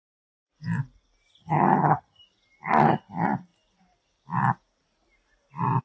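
An antelope calling: six short calls, roughly a second apart, the second one the longest, with silence between them.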